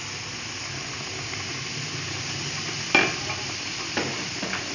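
Semolina sizzling in hot ghee in a large metal pot, just poured in on top of fried green cardamom. From about three seconds in there are a few sharp knocks.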